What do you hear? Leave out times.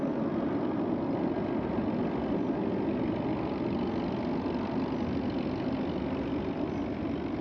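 Nuffield 460 tractor's engine working steadily under load while it drives a manure spreader that is throwing out manure.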